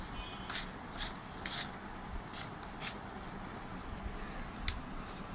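Hands handling a sheet of drawing paper: short papery rustles every half second or so, and a sharper click about four and a half seconds in.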